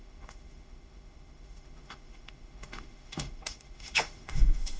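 Small scattered clicks and crackles of a person eating pizza close to the microphone, fingers picking at the slices and chewing. A heavy low thump comes about four and a half seconds in.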